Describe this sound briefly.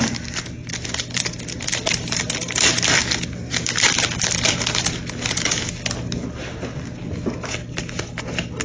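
Foil wrapper of a Panini Contenders retail card pack crinkling and tearing as it is opened by hand, with the cards inside being handled.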